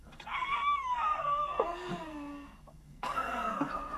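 Laughter: a long, high laugh that slides down in pitch, then another burst of laughing about three seconds in.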